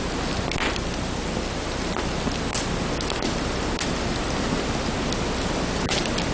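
Wood fire of burning logs crackling: a steady low hiss with irregular sharp pops, the loudest about half a second in and just after three and a half seconds in.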